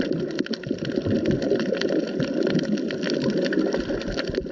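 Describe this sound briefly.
Underwater sound picked up through a camera's waterproof housing on a shallow reef: a steady muffled rush of moving water with many irregular sharp clicks and crackles.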